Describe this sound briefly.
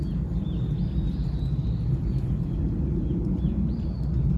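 Outdoor ambience.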